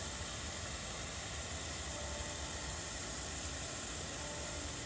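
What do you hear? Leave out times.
A steady high hiss over a low rumble of city noise.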